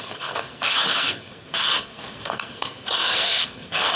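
Sharpened knife blade slicing through a sheet of paper in a paper-cutting sharpness test: three short hissing slices, with light paper rustles between them.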